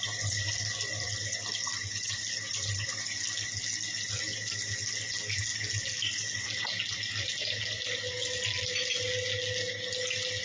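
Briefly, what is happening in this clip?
A fork beating egg mixture in a ceramic bowl, with rapid irregular clinks against the bowl over a low hum.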